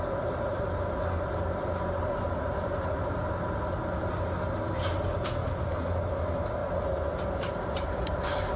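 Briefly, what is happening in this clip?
Fishing vessel's engine and machinery droning steadily under a constant rushing noise.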